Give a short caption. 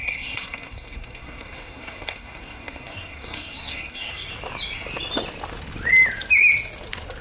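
Several small songbirds singing and chirping in woodland: short, broken phrases of high notes come and go.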